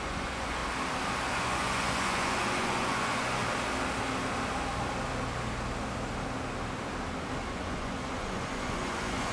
Sandiaoling Station, Ruifang District - In the station platform
In the station platform, Zoom H4n+ Rode NT4
New Taipei City, Taiwan